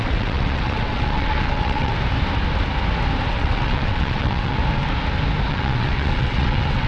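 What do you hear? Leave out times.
Falcon 9's nine Merlin 1D first-stage engines firing as the rocket climbs after liftoff, heard as a loud, steady rumble.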